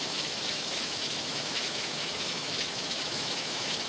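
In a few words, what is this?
rain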